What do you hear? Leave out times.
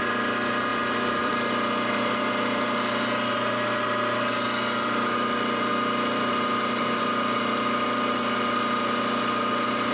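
Milling machine running a Superfly fly cutter, its spindle drive and power feed giving a steady whine, as it takes the first facing cut across a metal jaw blank.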